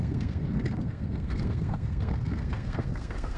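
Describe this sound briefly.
Wind buffeting the microphone of a camera on a mountain bike descending a dirt singletrack, over a steady rumble of tyres on dirt and rock. Frequent short knocks and rattles come from the bike jolting over the rough trail.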